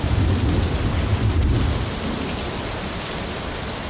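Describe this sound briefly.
Heavy rain falling steadily in a thunderstorm.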